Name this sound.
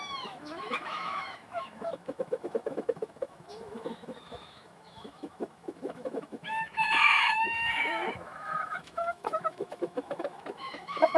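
chicken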